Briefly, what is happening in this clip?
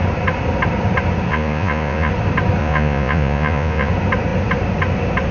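Semi-truck idling, heard from inside the cab: a steady low hum with a fast, even ticking.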